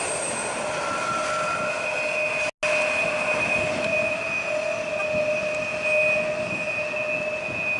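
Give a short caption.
Empty autorack freight cars rolling past, the wheels giving a sustained high squeal over the rumble of the train.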